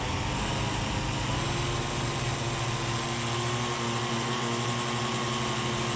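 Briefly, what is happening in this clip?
Syma toy quadcopter's small motors and propellers buzzing in flight, heard up close from the camera on board: a steady high whine whose pitch wavers slightly as the motors adjust.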